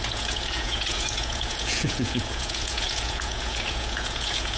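Apple fritters deep-frying in hot oil: a steady sizzle with scattered crackling pops, as a metal spoon moves the fritters around in the pan.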